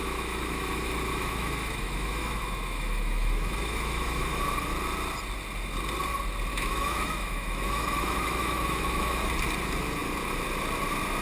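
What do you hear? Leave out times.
Indoor go-karts heard from on board: a steady motor hum while the karts wait in line.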